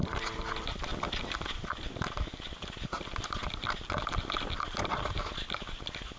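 Footsteps of a person walking along a rough concrete path, with bumps and rubbing from a hand-held camera being carried.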